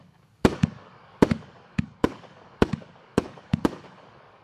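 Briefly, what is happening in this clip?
500-gram consumer fireworks cake firing.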